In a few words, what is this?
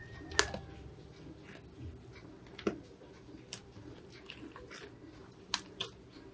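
slime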